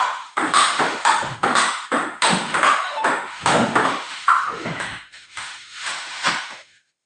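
Table tennis ball being hit back and forth in a rally, sharp clicks of ball on paddle and table at about two to three a second. The hits stop for about a second near the end, then start again.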